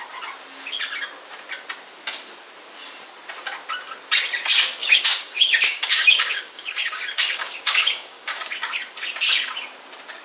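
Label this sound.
budgie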